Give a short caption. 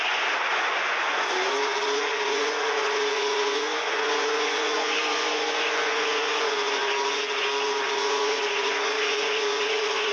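Snowmobile engine running under way over packed snow, under a constant dense hiss from the track and snow.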